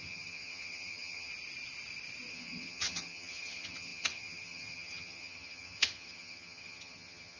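A steady, high-pitched insect trill that swells and then fades, crossed by three sharp clicks of a metal spoon scraping seeds from a halved cucumber; the last click, about five and a half seconds in, is the loudest.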